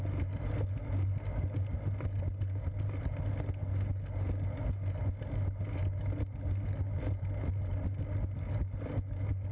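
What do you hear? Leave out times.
Loud, steady low rumble of wind and ride vibration picked up by a seat-post-mounted GoPro Hero 2 in its housing as the bicycle rolls along a concrete sidewalk.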